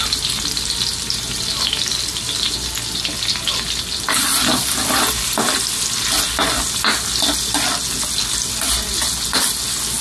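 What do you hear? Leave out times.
Vegetables sizzling in oil and sauce in a wok, with a metal ladle stirring and scraping and clinking against the pan.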